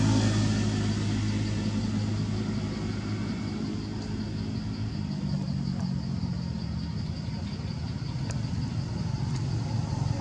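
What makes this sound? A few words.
vehicle engine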